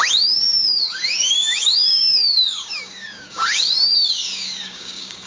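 Small pink plastic novelty whistle being blown, its shrill tones swooping up and down in pitch with two or three tones at once. One long warbling blow is followed by a second, shorter one about halfway through.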